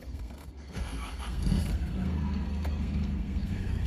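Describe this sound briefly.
Vehicle engine pulling away and accelerating, heard from inside the cab.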